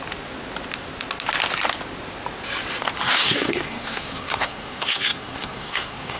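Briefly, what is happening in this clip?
Stiff clear plastic clamshell packaging being slid apart and handled, crinkling and rustling with sharp clicks in irregular bursts.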